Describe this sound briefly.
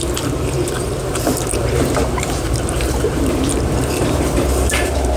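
Close-up eating sounds: chewing and the wet squish of fingers mixing rice and curry on brass plates, with scattered small clicks, over a steady low hum.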